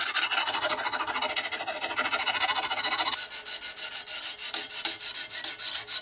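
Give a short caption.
Sharpening stone on a guided-rod sharpener drawn rapidly back and forth across a steel cleaver's edge.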